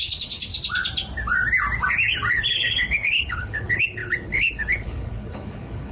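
Long-tailed shrike (cendet) singing loudly: a rapid buzzy rattle in the first second, then a run of short, quick chirps that stops about five seconds in.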